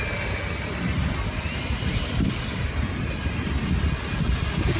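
Electric ducted fans of a radio-controlled flying car model running in flight: a thin, high whine that drifts slightly in pitch as the throttle changes. Wind gusting on the microphone adds an uneven low rumble.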